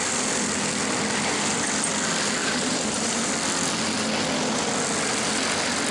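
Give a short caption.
Racing go-kart engines running at speed, a steady loud buzz with a slight wavering in pitch and no let-up.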